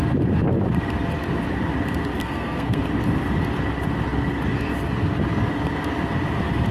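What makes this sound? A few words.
crane engine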